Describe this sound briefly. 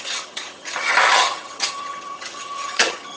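Kitchen handling sounds: scattered light clicks and knocks of eggs and a plastic egg tray being handled.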